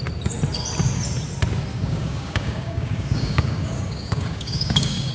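Basketball being dribbled on a hardwood gym floor, the bounces coming about once a second, with short high squeaks of players' sneakers on the floor.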